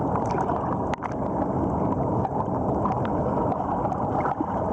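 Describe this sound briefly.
River water rushing and splashing around a camera held at the surface of a fast current, with a few short knocks from handling.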